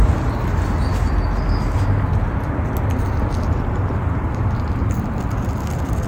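Flames burning a plastic-cased cable converter box and its circuit board: a steady rushing with faint scattered crackles, under a low wind rumble on the microphone. No capacitor pops in this stretch.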